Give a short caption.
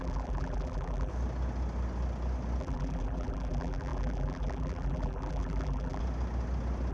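Heavy truck diesel engine running steadily with a low, even pulsing rumble, held up to drive the hydraulic loader crane as its grapple lifts a wrapped round bale.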